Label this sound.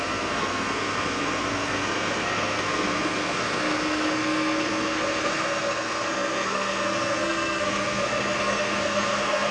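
car on dyno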